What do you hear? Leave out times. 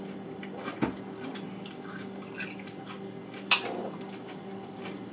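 Table-eating sounds: chopsticks clicking and clinking now and then against ceramic bowls and a glass serving platter.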